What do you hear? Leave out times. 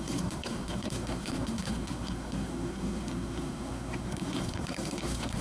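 Light clicks and ticks of a screwdriver turning flathead screws down into the switch mount of a metal grinder handle, coming in three short bouts with pauses between.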